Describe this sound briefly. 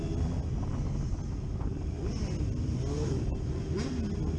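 A large group of motorcycles riding slowly together, heard from one of the bikes. Their engines run steadily.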